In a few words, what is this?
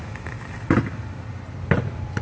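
basketball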